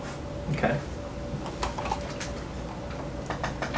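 A few light, sharp clicks and taps from plastic iced-coffee cups being handled, with ice shifting in the cup, several coming in quick succession near the end.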